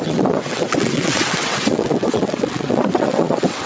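Wind buffeting the microphone, with plastic bags rustling and crinkling as they are handled.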